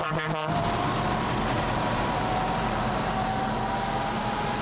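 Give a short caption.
Diesel engines of a Dewulf Kwatro self-propelled potato harvester and its tractors running steadily under load.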